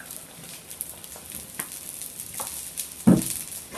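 Egg, tomato and onion omelette frying in a little cooking oil in a frying pan: a quiet sizzle with scattered crackles. A single low thump about three seconds in.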